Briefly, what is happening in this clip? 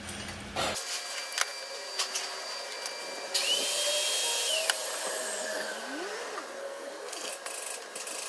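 Workshop tool noise.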